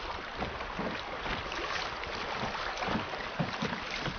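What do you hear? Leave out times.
Canoe moving on the river.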